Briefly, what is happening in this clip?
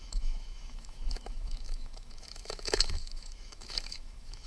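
Release paper on a Grace Ice & Water Shield membrane crinkling and rustling as it is peeled back and rolled up by hand, with scattered light taps.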